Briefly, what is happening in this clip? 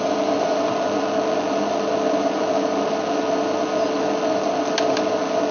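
A steady mechanical hum made of several constant tones.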